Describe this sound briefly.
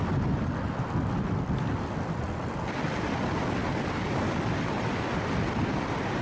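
Wind rushing over the microphone of a bicycle-mounted camera on a fast road descent.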